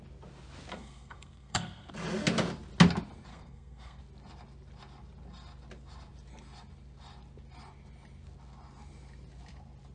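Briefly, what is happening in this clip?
Metal fittings and hand tools clinking and knocking as a compression fitting and ball valve are handled on a fuel tank.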